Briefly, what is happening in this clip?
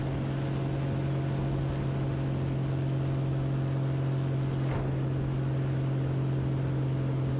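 Helio Courier's geared Lycoming six-cylinder engine and propeller running steadily in cruise flight, a strong low drone with wind rush over a camera mounted outside the cabin.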